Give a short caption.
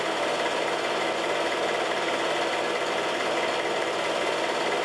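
Home-movie film projector running steadily, a continuous even mechanical whirr.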